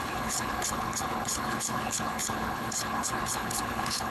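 Small brush being rubbed in a pan of PanPastel weathering colour: faint, quick scratchy strokes, about three a second, over a low room hum.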